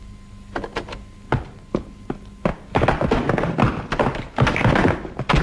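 Sharp wooden knocks and thuds from a door and boots on a plank floor: a few scattered knocks, then a dense run of thumps from about two and a half seconds in.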